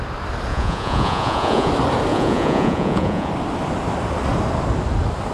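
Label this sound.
wind and surf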